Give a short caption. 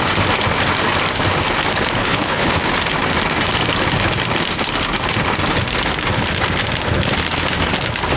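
Heavy rain hitting the roof and windscreen of a large 4WD in a thunderstorm, a dense, unbroken patter of drops, heard from inside the vehicle.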